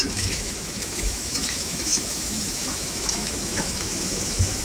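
Small anchovies (teri) frying in hot oil in a wok, sizzling steadily, with a few light clicks scattered through. The anchovies are still wet from washing.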